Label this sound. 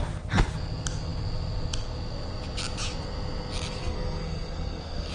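pillow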